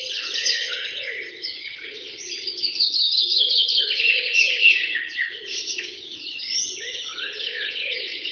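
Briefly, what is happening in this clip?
Birdsong.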